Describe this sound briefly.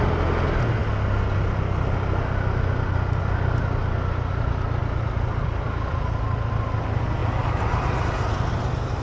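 Motor scooter engine running while riding.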